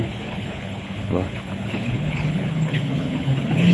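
Distant patrol boat's engines running at speed, a steady low drone carried across the water, with faint voices behind it.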